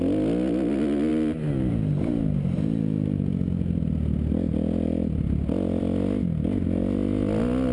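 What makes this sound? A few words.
dirt bike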